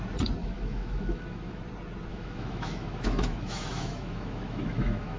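Tractor diesel engine running steadily, heard from inside the cab, with a few sharp clicks and one short hiss about three and a half seconds in.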